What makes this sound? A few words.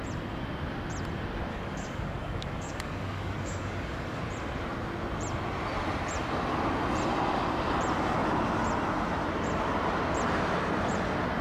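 jet aircraft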